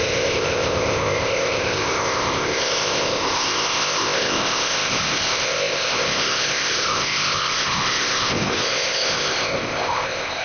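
Sun Joe 3200 electric pressure washer running, its motor and pump humming steadily under the hiss of the water jet spraying onto concrete.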